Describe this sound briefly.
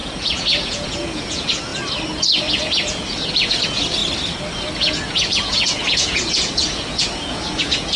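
Small birds chirping.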